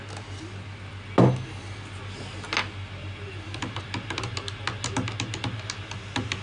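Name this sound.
spoon and jar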